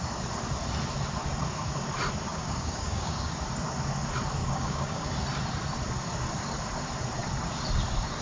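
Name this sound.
insect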